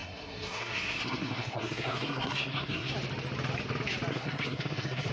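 Busy market with shoppers and vendors talking around, and an engine starting to run steadily about one and a half seconds in.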